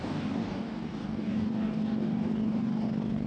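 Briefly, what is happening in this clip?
Motorcycle engine running at a steady cruising speed, with wind and road noise.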